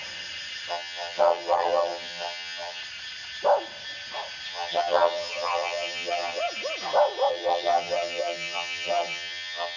Cicada sounds, Dogs barking
Zoom H2n MS+XY